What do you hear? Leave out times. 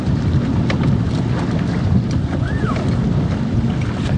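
Wind buffeting the microphone over choppy lake water lapping at a boat, with a few light clicks scattered through.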